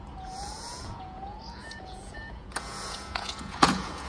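Building door-entry intercom panel: short keypad beeps, then a rising ringing tone repeated about three times as it calls the flat. Nearly three seconds in the door-release buzzer starts, and a sharp click just before the end marks the lock opening.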